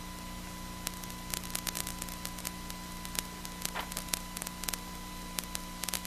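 Steady electrical hum and static hiss with scattered faint clicks.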